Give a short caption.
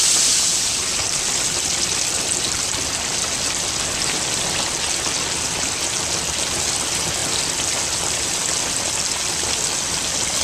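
Flour-dredged pork chops frying in hot canola oil in a skillet: a steady high sizzle.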